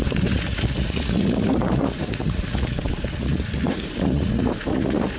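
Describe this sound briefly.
Wind buffeting the microphone in irregular gusts, over the steady rolling noise of a bicycle ride.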